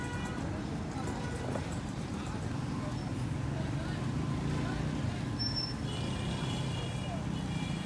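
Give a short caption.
Busy city street traffic: engines running under a steady rumble.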